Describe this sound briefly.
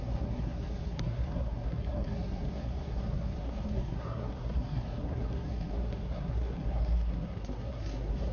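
Scania L94 bus heard from inside the passenger saloon on the move: a steady low engine drone.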